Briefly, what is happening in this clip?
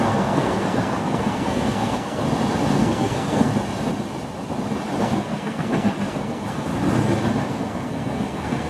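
Rajdhani Express passenger coaches speeding past close by: a loud rush of wheels on rail with clattering over the joints.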